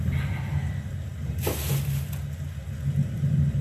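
Steady low background hum or rumble, with one short rustling hiss a little under two seconds in.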